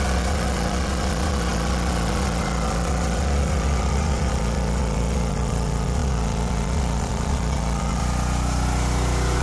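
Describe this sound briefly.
Ridgid 6800-watt portable generator with its Yamaha engine running at steady speed under load, powering the inverter and charging the battery bank.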